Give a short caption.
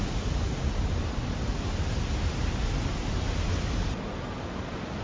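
Steady rushing roar of Wahclella Falls pouring into its plunge pool, heavy in the low end.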